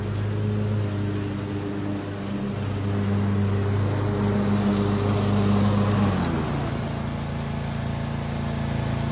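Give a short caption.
Craftsman Z6000 zero-turn mower's engine running steadily while mowing.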